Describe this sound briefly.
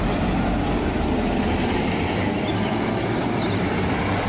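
City bus driving past and pulling away on the road, its engine a steady low drone over tyre and traffic noise.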